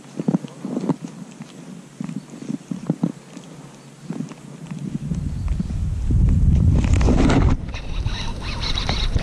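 Scattered light clicks and knocks from fishing tackle, then a building rumble of handling noise on a chest-worn camera, loudest about three-quarters through, as the angler swings the rod to set the hook on a bass.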